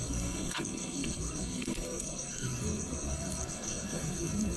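Steady, high-pitched chirring of insects such as crickets, with a few sharp clicks about three-quarters of a second in and a quick double click about two seconds in.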